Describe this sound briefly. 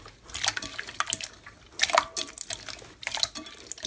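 Hands squeezing and pressing a glossy slime, a dense run of sticky crackles and pops.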